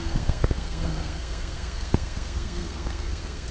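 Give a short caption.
German yellowjacket wasps buzzing around their exposed nest.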